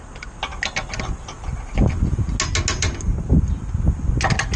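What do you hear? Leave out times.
Socket ratchet clicking in several short runs of rapid clicks as a car's wheel nuts are undone.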